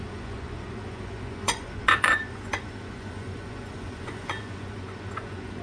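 A small glass dish clinking against a ceramic bowl several times, in short sharp taps, as instant coffee is tapped out of it onto henna powder. A low steady hum runs underneath.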